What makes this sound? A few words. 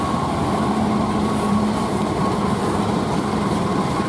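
train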